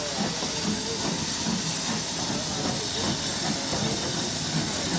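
Steady hiss of escaping steam from J72-class 0-6-0 tank locomotive No. 69023 as it moves off with a coach.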